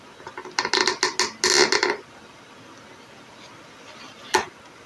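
Thumb-pump oil can being worked to force oil through a motorcycle oil feed pipe and bleed it: a quick run of sharp clicks and crackles about half a second in, then a single click near the end.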